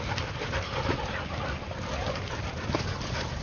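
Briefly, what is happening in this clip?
German Shorthaired Pointers panting quietly.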